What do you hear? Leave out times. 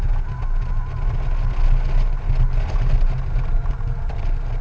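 Wind rumbling on the microphone of a Honda Gold Wing motorcycle at road speed, low and gusty, rising and falling throughout, with the bike's engine and road noise faint underneath.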